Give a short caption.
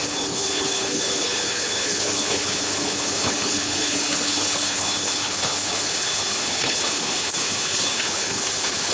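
Kolbus DA 240 hardcover case maker running: a steady machine hum with several held tones under a busy clatter of quick clicks and knocks from its moving parts.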